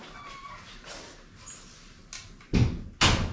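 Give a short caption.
Drone charging cables and plastic connectors being handled and fitted, with light clicks and rustles.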